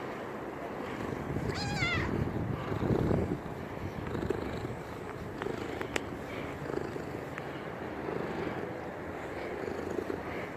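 Domestic cat purring steadily while being stroked, with one short wavering call about one and a half seconds in.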